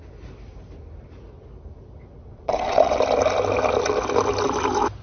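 Water pouring in a steady stream from a countertop water dispenser's spout into a glass tumbler. It starts about two seconds in and cuts off abruptly a couple of seconds later.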